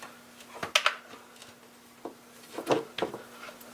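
A handful of light clicks and knocks from handling the removed fuel rail, with its fuel injectors still attached, over the engine. A faint steady hum runs underneath.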